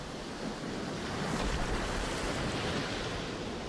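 Breaking surf rushing and foaming in the shallows around someone wading, with wind buffeting the microphone; a wave surges a little louder about one and a half seconds in.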